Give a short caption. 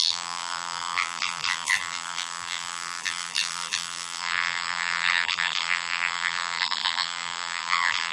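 Common moorhen (mandar batu) calls in a lure recording: short, sharp call notes repeated at irregular intervals.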